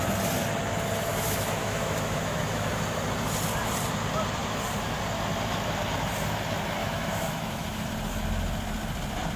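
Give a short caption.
Heavy diesel engines of a Sumitomo asphalt paver and a tandem roller running steadily while paving.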